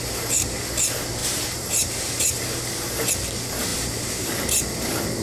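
Large tailor's shears cutting through coat fabric, a crisp snip with each closing of the blades. The snips come about twice a second at first, then more spaced out, as the excess width is cut away along the seam to take the coat in.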